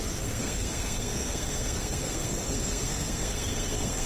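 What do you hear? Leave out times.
Tropical rainforest ambience with a steady high insect drone.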